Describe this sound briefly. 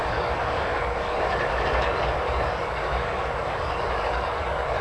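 Freight train's tail-end BNSF diesel locomotive, running as a distributed power unit, rolling past and away with a steady rumble of engine and wheels on the rails.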